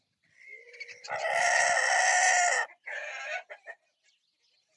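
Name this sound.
rooster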